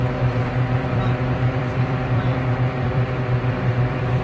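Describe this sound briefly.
A steady, low machine hum that does not change in pitch or level.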